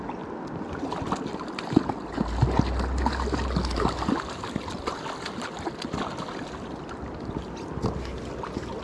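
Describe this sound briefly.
Shallow river riffle running over gravel: a steady rush of water close to the microphone.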